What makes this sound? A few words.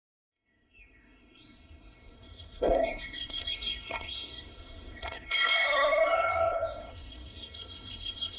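bird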